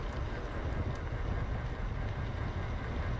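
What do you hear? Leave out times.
A mountain bike rattling over rough ground with heavy wind buffeting on the camera microphone.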